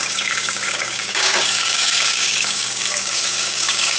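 Chopped onion, garlic, jalapeño and tomato sizzling as they are scraped off a cutting board into hot cooking oil in a saucepan. There is a sharp knock about one and a half seconds in, and after it the sizzling gets louder as more goes into the oil.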